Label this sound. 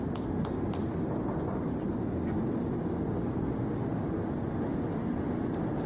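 applause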